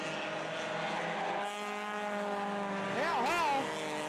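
Engines of several front-wheel-drive compact race cars running at steady pitch around a short oval track. Near the end a wavering note rises and falls.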